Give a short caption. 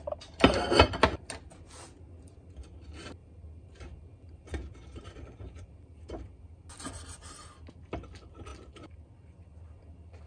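Kitchen handling sounds: dishes and chopsticks knocking on a counter and a knife cutting on a wooden cutting board.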